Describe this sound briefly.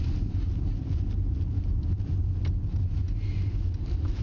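Steady low rumble of a Mercedes-Benz E 300 de diesel plug-in hybrid on the move, mostly road and wind noise heard from inside the cabin.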